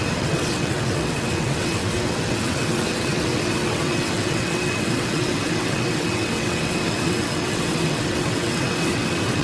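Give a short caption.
Steady machine whir with a few held whining tones, from the running equipment around a KBA Rapida 105 sheetfed offset press, such as its air-supply blowers and cooling units.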